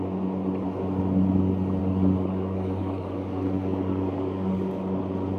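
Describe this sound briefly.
EGO Z6 battery-powered zero-turn mower running across a lawn, its electric motors giving a steady hum of fixed pitch with a rushing noise under it; the blades under the 42-inch dual-blade deck are still engaged.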